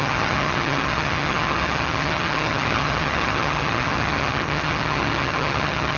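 Diesel engine of an Iveco road-rail fire-brigade vehicle running steadily, with an even hiss over it.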